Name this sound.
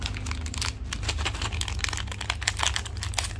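packaging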